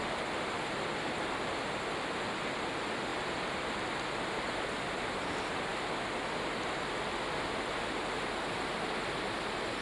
魯拉克斯吊橋, Jinfeng Township, Taitung County - Walking on the suspension bridge
Stream sound, Walking on the suspension bridge, Bird cry